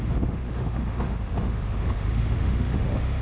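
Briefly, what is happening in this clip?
BMW R1200GS boxer-twin engine running at low revs on the move, its pitch rising and falling with the throttle. Knocks and rattles come through as the bike rolls over a rough dirt track.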